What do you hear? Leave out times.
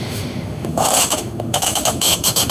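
Black marker tip scratching across sketchbook paper. A few separate strokes come first.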